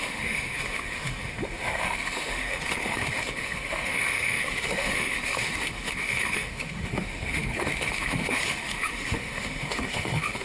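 Choppy water sloshing and lapping between a boat's hull and two plastic kayaks held alongside it, with scattered short knocks from the hulls and gear.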